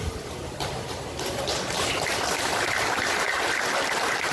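Audience applauding, starting about a second in and building to a steady patter of many claps.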